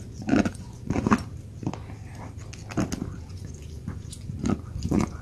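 A dog gnawing on a chew bone, with irregular crunching bites.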